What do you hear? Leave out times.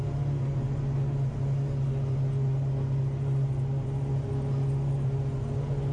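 John Deere 5830 self-propelled forage harvester running steadily under load while chopping standing corn for silage, heard from inside its cab as a constant low machine hum.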